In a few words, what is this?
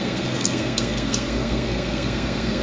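hum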